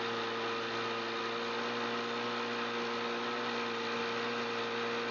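Jet ski engine driving a canoe, running steadily at an unchanging pitch over a constant hiss.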